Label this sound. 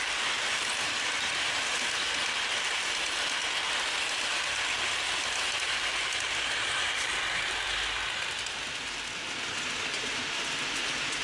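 model train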